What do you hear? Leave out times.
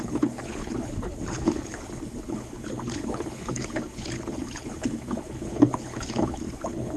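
Pedal fishing kayak under way on choppy open water: water slapping and gurgling against the hull, with irregular knocks and clicks from the boat and its fittings.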